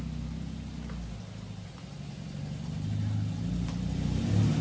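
A Honda Civic sedan's engine running at low speed as the car rolls slowly past. The low rumble eases off about two seconds in, then grows louder over the last couple of seconds.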